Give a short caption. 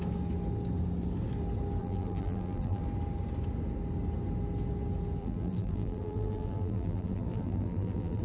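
Inside an Airbus A320-family airliner's cabin while it moves on the ground: a steady low rumble with a hum of engine tones that drift slowly down and up in pitch.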